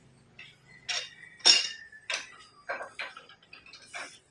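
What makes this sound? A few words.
lathe chuck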